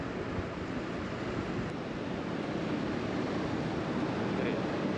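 Yamaha XMAX scooter's single-cylinder engine running at speed, under a steady rush of wind over the microphone.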